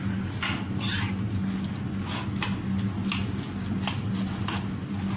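Boiled noodles and raw eggs being stirred together in a bowl: irregular wet squishing and spoon strokes, over a steady low hum.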